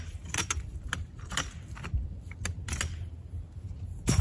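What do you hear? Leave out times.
Sharp clicks and clacks of a folding metal camp frame being handled and snapped together, about seven in quick succession.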